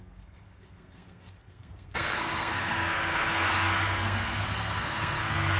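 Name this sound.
heat gun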